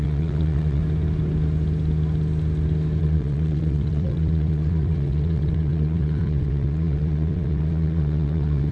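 Steady drone of a fast passenger ferry's engines heard on board while under way, a low hum with a few steady tones that stay even in pitch and loudness.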